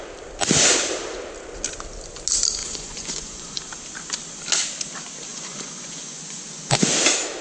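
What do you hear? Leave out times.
Rifle shots fired at steel targets.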